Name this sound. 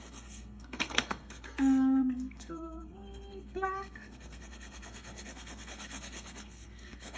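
crayon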